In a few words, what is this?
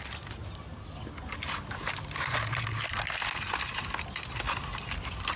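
plastic toy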